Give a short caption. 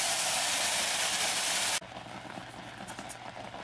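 Bacon, onion and mushroom sizzling loudly as they fry in oil in a nonstick pot, stirred with a wooden spatula that knocks against the pan a few times.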